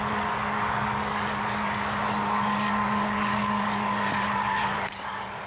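A steady hum in the background, with a sharp pop about four and a half seconds in as a pitched baseball, a cutter, smacks into the catcher's mitt.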